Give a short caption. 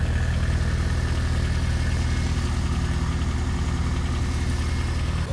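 Two car engines idling together just after cold starts, a steady low drone.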